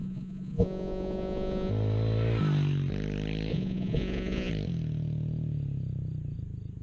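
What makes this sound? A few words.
dirt bike engine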